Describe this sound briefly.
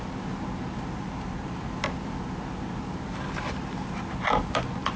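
Scattered light clicks and taps of a metal binder ring mechanism and a marker being handled on a binder cover.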